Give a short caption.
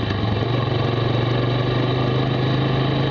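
Honda four-wheeler (ATV) engine running steadily while riding along a dirt road.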